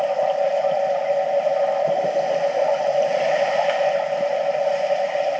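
Steady underwater hum heard in a swimming pool, with faint bubbling from divers' exhaled air about three and a half seconds in.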